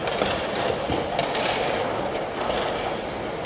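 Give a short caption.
Wooden chess pieces set down on the board and chess clock buttons pressed in fast blitz play.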